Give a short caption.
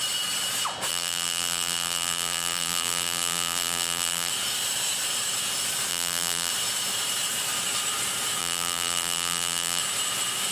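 Die grinder with a rotary burr running at high speed and cutting into a Dart Pro 1 big-block Chevy cylinder head's exhaust port, removing raw material to enlarge the port. A steady high whine over a rasping cut.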